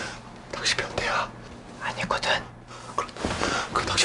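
Hushed whispered talking, breathy and without voiced pitch, in short bursts with pauses between.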